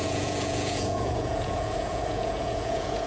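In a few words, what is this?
electric motor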